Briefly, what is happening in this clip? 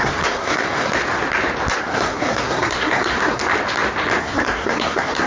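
Audience applauding.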